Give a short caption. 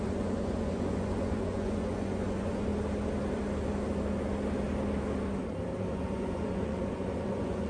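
Bobcat T740 compact track loader's diesel engine running steadily at a constant speed.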